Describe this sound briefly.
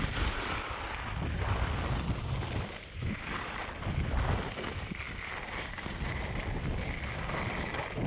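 Rossignol skis carving and scraping over packed piste snow through a series of turns, with wind buffeting the action camera's microphone in a heavy rumble.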